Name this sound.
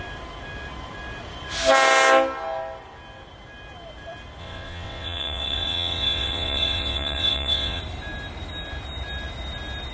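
diesel locomotive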